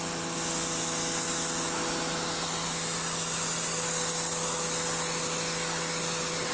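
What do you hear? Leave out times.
Pressure washer spraying a jet of water onto a concrete pad: a steady hiss of the spray over the pump's steady hum.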